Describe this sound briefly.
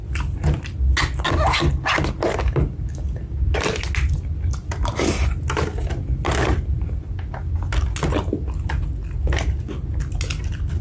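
Eating with a metal spoon and fork from a black plastic takeaway container: irregular clicks and scrapes of the cutlery on the container, mixed with chewing.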